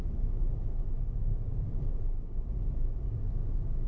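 In-cabin noise of a Honda Civic 2.2 i-DTEC, a four-cylinder turbodiesel, on the move: a steady low rumble of engine and road noise.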